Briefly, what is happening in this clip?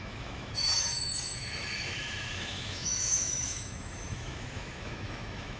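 Loaded ballast train of yellow box wagons rolling past at low speed with a steady low rumble.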